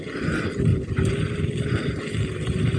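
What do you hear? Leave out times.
Electric unicycle rolling over a gravel path: a low, uneven rumble of the tyre on grit, with faint scattered clicks of small stones.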